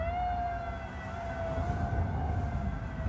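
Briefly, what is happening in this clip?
Fire truck siren sounding as the apparatus passes.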